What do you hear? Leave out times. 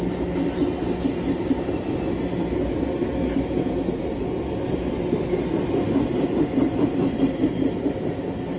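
Loaded freight wagons of a steel-products train rolling past, a steady loud rumble and rattle of wheels on rail.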